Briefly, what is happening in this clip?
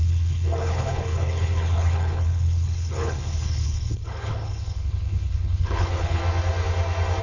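CSX diesel freight locomotive sounding its air horn in a series of long blasts over the low rumble of its engine as it approaches.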